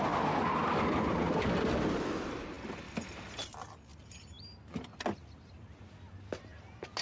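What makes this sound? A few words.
car door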